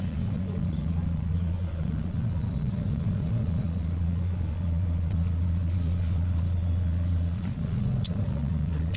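Steady low rumble of a running motor, with a faint steady high-pitched drone over it and a few sharp clicks near the end.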